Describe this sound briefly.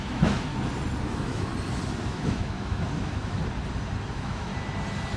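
Ride on the upper deck of a Hong Kong double-decker electric tram: the tram's steady running rumble on its rails.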